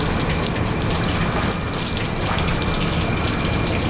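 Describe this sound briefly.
A toothed fish scaler scraping the scales off a splendid alfonsino on a cutting board: quick rasping strokes in a dense, continuous patter, over a steady background hum.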